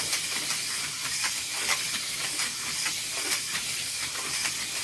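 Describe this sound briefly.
Hot Wheels Speed Chargers battery-powered toy race cars running laps on plastic track: a steady high hiss from their small electric motors and wheels, with frequent light clicks as they cross track joins and pass through the charging station.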